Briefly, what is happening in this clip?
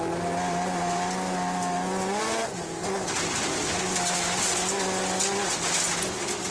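BMW M3 rally car's engine heard from inside the cabin at full stage pace, its pitch repeatedly climbing under throttle and dropping through gear changes, over the noise of the tyres on snow and gravel.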